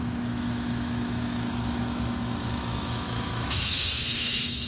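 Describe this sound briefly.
Electrostatic paint-spraying equipment running with a steady, pulsing hum.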